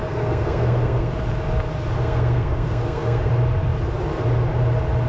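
Twin outboard motors on a RIB boat running at high speed, a steady loud drone that pulses slightly, over the rush of wind and water from the wake.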